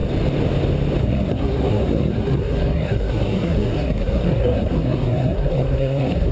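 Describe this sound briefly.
Car engine running hard around a race track, with heavy road and wind noise; the engine pitch rises and falls with speed.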